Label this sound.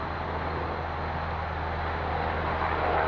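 engine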